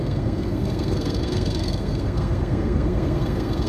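Steady hum and low rumble inside a passenger train carriage standing at a station, the train idling with its machinery running.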